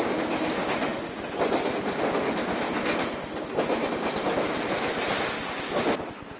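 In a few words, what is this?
freight train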